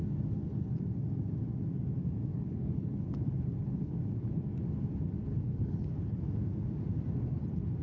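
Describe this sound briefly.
Steady, loud low rumble of a Boeing 757-200's jet engines and airframe, heard from inside the passenger cabin as the airliner rolls along the runway for takeoff.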